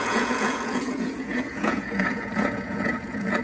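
Renault Zoe ZE40 electric traction motor's rotor shaft spun quickly with the motor stripped, its bearings giving a rough, pretty terrible rumble with a few sharp knocks in the second half: the mechanic thinks both bearings are noisy.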